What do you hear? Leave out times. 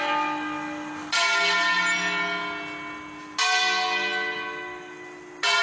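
Church tower bells rung 'a stanga', several bells sounding in turn.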